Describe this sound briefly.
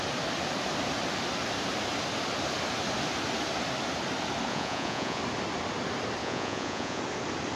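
A fast mountain river rushing over boulders in white-water rapids.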